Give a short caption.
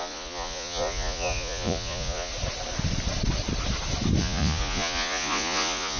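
Dogs moving through tall meadow grass.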